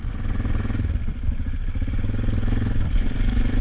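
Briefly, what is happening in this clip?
AJP PR7's single-cylinder engine running as the motorcycle rides along a railway bridge, its note rising and easing with the throttle, with some clatter from the bike.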